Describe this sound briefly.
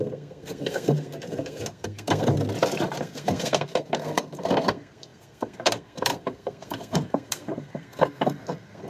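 Irregular clicks, knocks and crackling of a clear plastic jar being handled and set against a brick wall.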